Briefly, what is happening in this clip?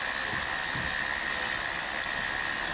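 Outdoor ambience.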